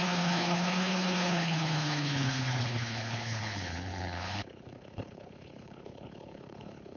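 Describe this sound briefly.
Stihl chainsaw cutting into a dead hardwood stump.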